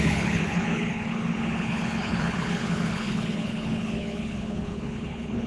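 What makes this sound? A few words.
excavator engine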